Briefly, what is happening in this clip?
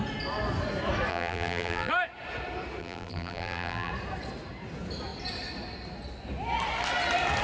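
Echoing gym crowd chatter with a basketball bouncing on a hard court.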